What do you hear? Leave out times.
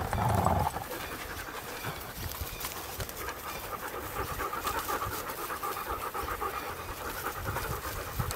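Several dogs panting faintly at close range.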